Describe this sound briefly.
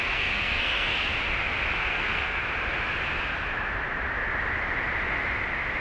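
Strong wind blowing steadily against a parked truck, a continuous rushing hiss with a low rumble underneath.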